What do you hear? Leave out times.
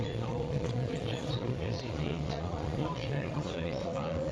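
Wiener Linien U6 metro train heard from inside the car: a steady, loud rumble of the running gear on the rails, with a single motor whine that climbs slowly in pitch as the train gathers speed.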